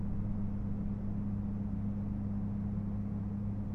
Getty Center Dr, Los Angeles, CA, USA - Ambient
Ambient capture of Getty Parking lot, level 6. HVAC drones and light car noise.
Recorded with DPA 4060 in boundary layer AB configuration into Nagra Seven.
22 December 2017, ~15:00